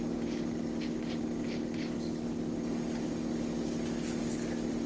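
Pencil scratching lightly on a small paper art card in short strokes, over a steady low hum.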